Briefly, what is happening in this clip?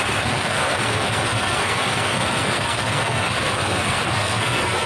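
Steady rush of water flowing in a small ditch, an even noise with no breaks.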